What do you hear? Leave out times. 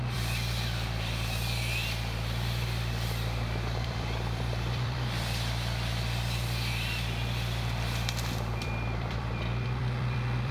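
Mini hydraulic excavator's diesel engine running in a steady drone as it works a saw head through pine branches.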